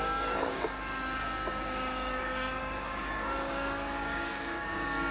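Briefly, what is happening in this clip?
Engine of a radio-controlled Écureuil scale model helicopter running steadily in flight: a continuous high-pitched drone that drifts slightly up and down in pitch as the model manoeuvres.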